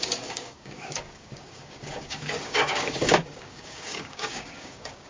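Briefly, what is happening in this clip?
Heathkit SB200 amplifier's metal chassis being slid out of its perforated steel case: irregular scraping and rubbing of metal on metal, with scattered knocks and clunks as the case is handled on the wooden bench.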